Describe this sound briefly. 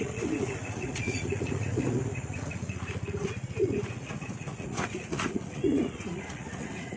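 Racing pigeons cooing repeatedly, low wavering calls, as a cock courts a hen newly put in with him for pairing.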